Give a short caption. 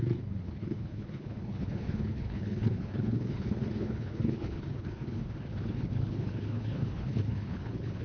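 Engines of slow, congested traffic, with motorcycles close by and buses and a truck around them, making a steady low noise that swells and eases as the vehicles creep forward.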